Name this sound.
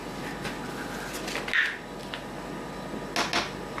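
handling noise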